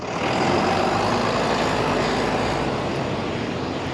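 A large road vehicle passing close by: a loud swell of engine and tyre noise that builds within the first half second and then slowly fades away.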